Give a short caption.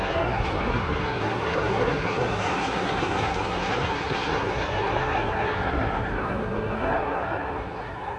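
Jet engines of a Delta Boeing 737 airliner on landing approach, passing close by.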